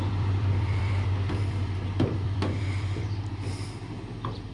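Plastic tail-light housing of a Ford F-150 knocking against the truck body as it is worked onto its retaining posts: a few sharp knocks, two of them close together about two seconds in, over a steady low hum.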